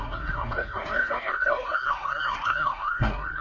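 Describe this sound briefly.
Police car siren sounding in a slow wail.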